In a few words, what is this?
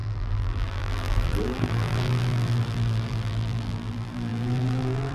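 car engine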